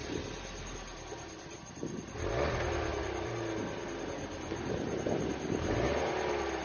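Ford Fiesta ST's 1.6-litre turbocharged EcoBoost inline-four heard at its stock dual-tip exhaust, idling just after a hot start. The revs rise about two and a half seconds in and swell again a few seconds later.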